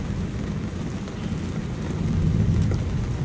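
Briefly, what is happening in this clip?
Steady rain falling.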